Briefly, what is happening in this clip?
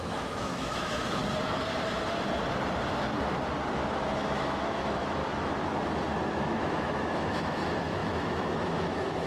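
E259 series Narita Express electric train moving past at close range on an underground platform.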